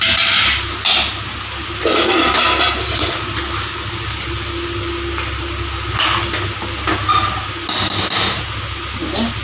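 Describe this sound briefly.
A steel ladle stirring curry in a metal pressure-cooker pot, clinking and scraping against the pot in several short bursts over a steady background hiss.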